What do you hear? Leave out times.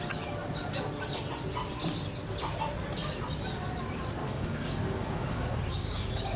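Red junglefowl clucking softly while they forage, amid many short, high bird chirps throughout.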